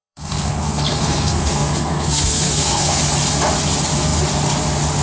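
Loud, steady sizzling hiss of a hot wok, with a low rumble underneath, starting abruptly just after the beginning.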